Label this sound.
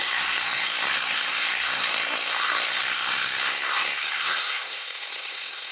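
electric ratchet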